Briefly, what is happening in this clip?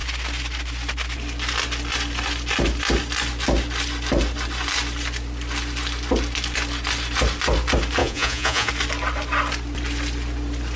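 A thin clear plastic bag and paper sheet crinkling and rustling as a sandwich is wrapped by hand.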